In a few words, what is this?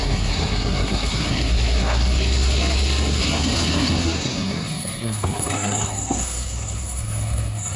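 garbage truck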